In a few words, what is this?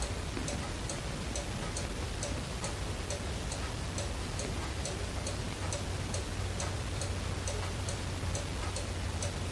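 cuckoo clock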